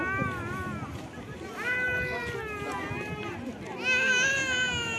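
High-pitched voices calling out in long, drawn-out shouts: three calls of about a second and a half each, their pitch bending up and down.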